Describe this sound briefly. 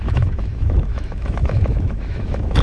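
A rig pulled by two Siberian huskies rolling fast over a bumpy dirt trail: a steady low rumble with many quick rattles and knocks.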